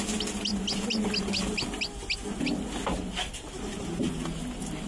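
Newly hatched desi chicks peeping: a quick run of short high peeps, each falling in pitch, several a second, dying away about halfway through, over a hen's low clucking. A couple of sharp clicks later on.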